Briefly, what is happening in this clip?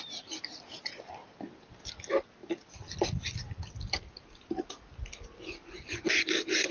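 A knife cutting and scraping through a fish's flesh and skin as it is filleted.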